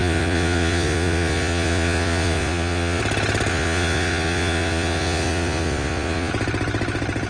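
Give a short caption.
Small single-cylinder engine of a freshly repaired mini tiller running steadily at idle. It is being run hot to burn off the smoke it puts out after the repair.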